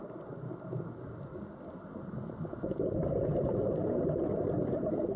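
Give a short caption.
Scuba diver breathing through a regulator underwater.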